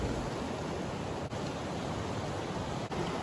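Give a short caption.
Steady rush of water from a mountain creek, an even hiss-like noise that holds at one level.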